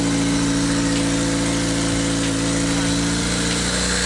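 Honda K-series four-cylinder engine running at idle on its first start-up, with no exhaust fitted, so it is heard straight out of the open header. It runs steadily, its pitch shifting slightly about three and a half seconds in.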